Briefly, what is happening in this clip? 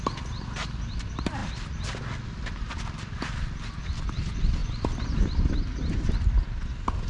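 Tennis rally on a clay court.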